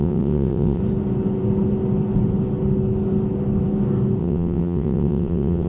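Boeing 737's turbofan engines at low thrust while the airliner taxis, heard inside the cabin: a steady, even hum with a few held tones over a low rumble.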